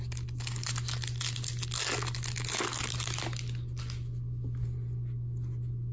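Foil wrapper of an Upper Deck hockey card pack being torn open and crinkled by hand: a run of crinkly rips from about a second in to about three and a half seconds in, loudest around the middle, then only faint handling.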